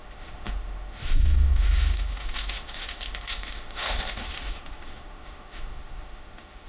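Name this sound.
card pack wrapper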